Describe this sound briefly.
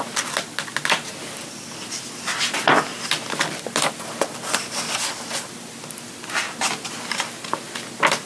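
Pages of a thick comic-strip book being turned by hand: faint, scattered paper rustles and flicks, several times over.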